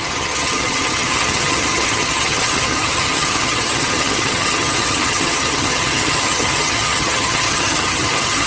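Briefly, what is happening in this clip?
V8 gasoline engine of a 2005 Chevy Silverado 2500HD idling steadily under the open hood, running slightly rough from a cylinder-two misfire. Cylinder three's injector is being unplugged for a drop test, and the idle shows little change.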